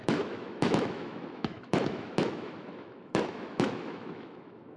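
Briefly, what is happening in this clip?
Firework battery (a 418-shot compound cake) firing.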